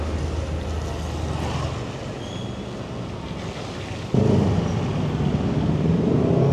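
Motorbike engine and street traffic noise heard from a moving motorbike, with a steady low hum in the first two seconds; about four seconds in the noise suddenly jumps louder.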